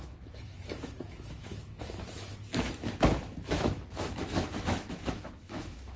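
Rustling and crinkling of a collapsible fabric laundry basket being opened out and handled, in irregular bursts with a few sharper knocks, the loudest about three seconds in.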